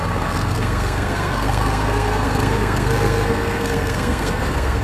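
Argo amphibious ATV's engine running steadily under way, its pitch rising slightly and growing a little louder around three seconds in.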